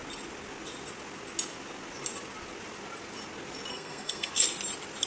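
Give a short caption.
Steel flat bar clinking against a homemade lever-type flat bar bender as it is fitted in and bent.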